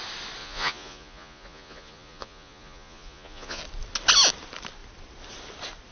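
Handling sounds while landing a small perch through a hole in the ice: rustling of winter clothing and crunching snow, with short scraping sounds, loudest in a quick cluster about four seconds in.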